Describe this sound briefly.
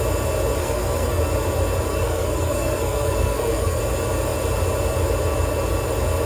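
Steady drone and hiss of an animal-care incubator running, used for warming, humidifying and oxygen therapy.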